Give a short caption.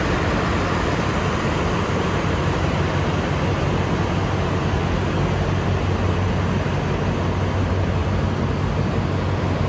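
Diesel railcar train's underfloor diesel engines running with a steady low drone as the train moves slowly along the platform, getting slightly louder as the cab end approaches.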